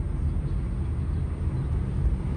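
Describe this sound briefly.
Steady low rumble of a car's engine and tyres heard from inside the cabin while driving.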